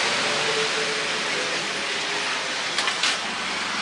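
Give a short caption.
Banana leaves and plastic bags rustling as they are handled and trimmed with scissors, with a few sharp clicks, over steady street traffic noise.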